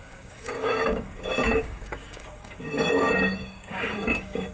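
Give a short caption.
Steel rear axle shaft of an Isuzu Elf truck being slid into the wheel hub and its flange fitted over the hub studs: an irregular series of metal clinks and clanks, some ringing briefly.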